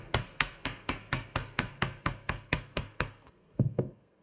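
A hammer tapping quickly and evenly on a screwdriver's handle, about four strikes a second, driving the screwdriver's tip into a pumpkin's shell. Two heavier, deeper knocks follow near the end.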